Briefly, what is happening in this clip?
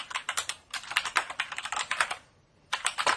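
Typing on a Corsair Vengeance K70 mechanical keyboard with tactile Cherry MX Brown switches: rapid runs of keystrokes, broken by a few short pauses.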